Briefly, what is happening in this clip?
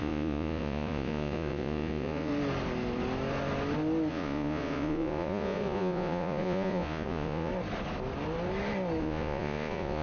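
Can-Am Maverick X3 side-by-side's turbocharged three-cylinder engine at racing pace, heard from inside the cab, its pitch gliding up and down again and again as the driver works the throttle.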